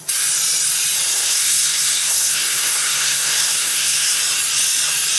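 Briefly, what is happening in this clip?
Compressed air hissing steadily from a blow-gun nozzle played over wet epoxy resin.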